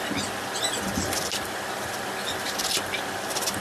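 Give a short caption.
A knife slicing raw meat on a wooden cutting board: faint, scattered taps and light clicks.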